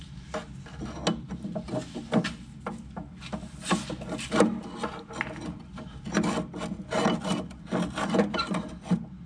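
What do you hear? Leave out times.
Irregular knocks, taps and scrapes of hand-tool work on rusted steel pins and the tailgate latch linkage of a dump body, some in quick runs, over a steady low hum.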